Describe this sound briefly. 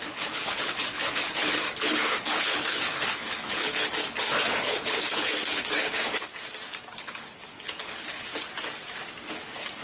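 A knife sawing and scraping through a tape-wrapped cardboard parcel, with the plastic and paper wrapping rubbing and tearing. The scratching comes in long stretches with short pauses, and there are a couple of sharp knocks later on.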